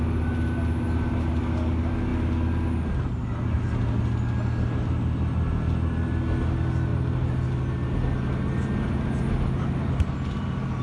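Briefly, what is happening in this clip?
Matsuura Railway MR-600 diesel railcar under way, heard from inside the passenger cabin.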